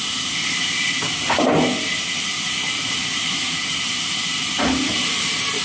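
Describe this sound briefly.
Wooden offcuts and slabs clattering as they are picked from a pile and tossed onto a heap or truck bed. There are about five louder knocks and several lighter ones at uneven intervals, over a steady high hiss.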